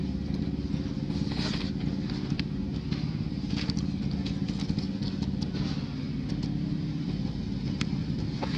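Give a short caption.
Steady low motor drone.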